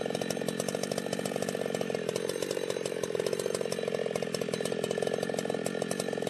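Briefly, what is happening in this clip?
Husqvarna 61 two-stroke chainsaw running hard in wood.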